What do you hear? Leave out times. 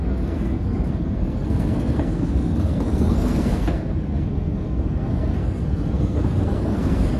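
Freight train of enclosed autorack cars rolling past below, a steady rumble of wheels on the rails.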